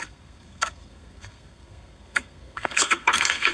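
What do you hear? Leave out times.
Slime being pressed and squeezed by hand.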